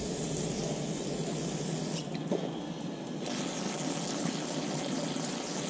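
Aerosol cleaner hissing out of a spray can onto a mesh filter screen, in two long bursts with a weaker lull between them, plus a light click about two and a half seconds in.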